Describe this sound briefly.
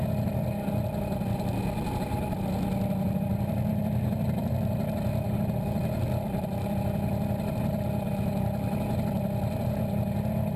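Speedboat engine running loud and steady at speed, with rushing wind and water.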